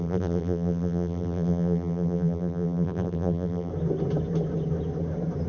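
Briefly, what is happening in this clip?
Electric tram running along its narrow-gauge track: a steady hum from the motors and gearing over the rumble of wheels on rails.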